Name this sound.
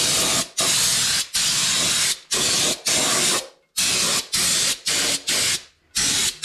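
spray gun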